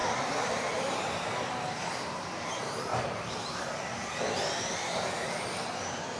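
Several radio-controlled off-road racing cars driving around an indoor carpet track: the high whine of their electric motors rising and falling in pitch as they accelerate and brake, overlapping one another.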